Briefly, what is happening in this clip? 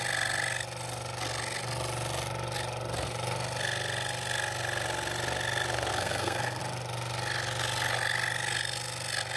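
Scroll saw running, its blade reciprocating through a double-stacked wooden board as it cuts tight internal curves, over a steady motor hum. The cutting sound dips for moments several times as the work is turned and fed.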